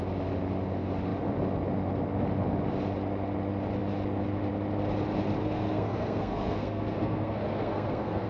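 Suzuki GSX650F's inline-four engine running at a steady speed on the move, with wind noise on the microphone.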